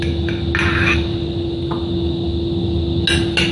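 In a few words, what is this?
kitchen utensils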